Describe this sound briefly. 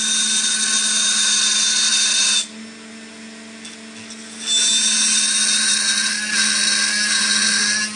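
Flex-shaft rotary tool running steadily, its diamond ball burr grinding a cup into the tip of a steel nail set.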